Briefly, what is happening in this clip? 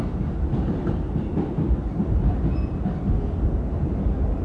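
Inside a moving R46 subway car: steady low rumble of the car running over the rails, with some clacking of the wheels.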